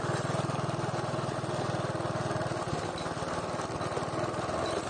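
Small motorcycle engine running steadily as the bike is ridden along a muddy road, its note shifting slightly about three seconds in.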